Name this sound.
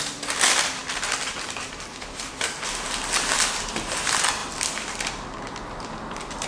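parchment paper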